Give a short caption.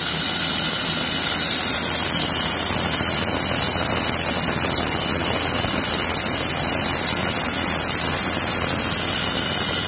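Steady high hiss from a Regner tram power unit's gas-fired live-steam boiler.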